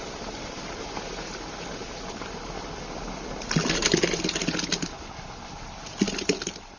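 Watermelon juice and mashed pulp poured from a hollowed-out watermelon into a metal bowl: a splashing pour starts about three and a half seconds in and lasts about a second and a half, followed by a couple of smaller splashes.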